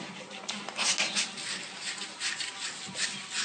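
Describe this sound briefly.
Hands scrubbing and lathering a small dog's wet, soapy coat in a stainless steel sink: soft rubbing and wet sounds, with a few sharp clicks and taps.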